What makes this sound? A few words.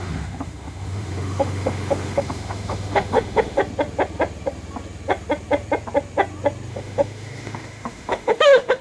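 chicken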